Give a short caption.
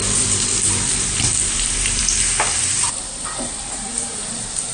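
Breaded wheat gluten pieces shallow-frying in hot oil in a nonstick wok: a steady sizzle with crackles, and now and then a fork knocking and scraping against the pan.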